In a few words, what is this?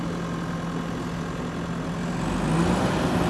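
backhoe loader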